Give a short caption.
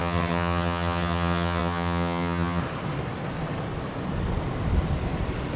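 Wind buffeting the action camera's microphone.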